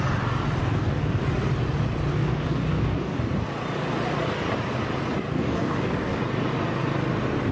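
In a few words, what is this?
traffic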